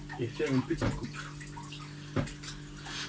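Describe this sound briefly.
Water running and splashing faintly at a kitchen sink, with a couple of sharp clinks, over a steady low hum; a few brief murmured words.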